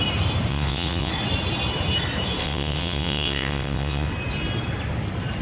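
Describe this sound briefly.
Steady low rumble of a vehicle, with faint high chirps over it now and then.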